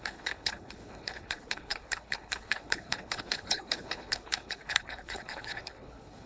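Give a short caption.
Beach sand scoop being shaken to sift out a detected target.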